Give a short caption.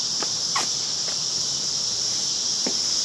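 Steady, high-pitched chorus of insects, such as crickets.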